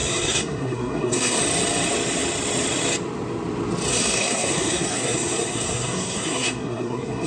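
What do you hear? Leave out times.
Wood lathe humming steadily while a hand-held turning tool cuts a spinning wooden duck-call barrel to shape its flared end. The cutting hiss comes and goes as the tool is lifted off and set back on the wood, with a few short breaks.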